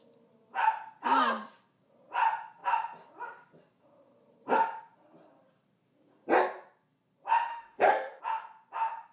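Bernedoodle puppy barking, about a dozen short barks in quick runs, with a brief pause near the middle.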